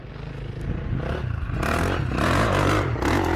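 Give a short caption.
Enduro dirt bike engine revving hard and unevenly as the bike climbs through loose dirt.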